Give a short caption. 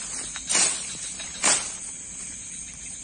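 Crickets and other night insects trilling steadily in a high band.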